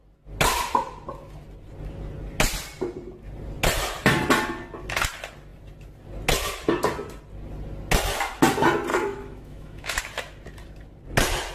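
Toy guns firing: about eight sharp, cap-gun-like bursts, one every second or two, some with a short ringing tail.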